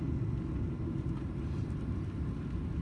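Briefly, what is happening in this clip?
Steady low rumble of a jet airliner's cabin on landing approach with the flaps extended.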